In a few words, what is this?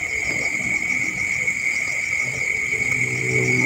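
insects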